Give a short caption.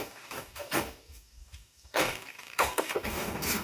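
Bamboo slat floor and frame knocking and rattling irregularly under a person's weight as he steps and shifts about on it, with a few longer stretches of creaking.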